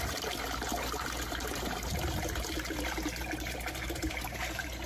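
Water pouring in a steady stream from a pipe into a glass aquarium tank, splashing and churning the surface as the tank fills. A low steady hum runs underneath.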